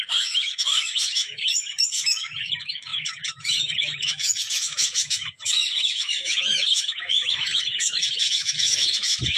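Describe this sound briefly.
Budgerigars chattering and warbling, a steady stream of overlapping chirps and squawks.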